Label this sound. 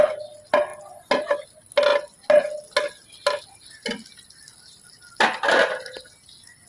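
spoon stirring pan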